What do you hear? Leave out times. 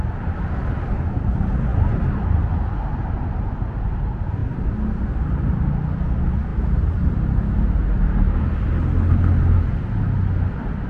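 Road traffic on a busy city street.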